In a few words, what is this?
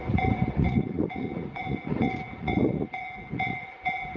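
level crossing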